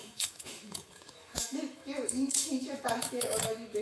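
Plastic wrapping of a toy surprise ball being cut and picked open: scattered sharp clicks and crinkles, with one loud snap about one and a half seconds in.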